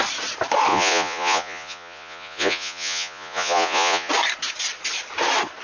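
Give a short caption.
Aerosol spray paint can hissing in a quick string of short, irregular bursts, the first one the loudest.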